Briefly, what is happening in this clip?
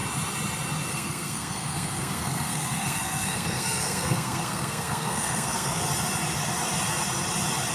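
Jet engines of a Philippine Airlines airliner running at low, steady power on the runway ahead of takeoff: a steady high whine over a dull rumble.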